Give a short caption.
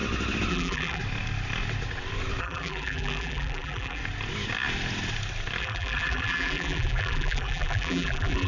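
Dirt bike engine running and revving up and down on a woods trail, with clatter from the ride.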